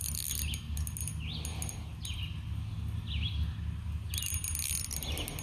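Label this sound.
bird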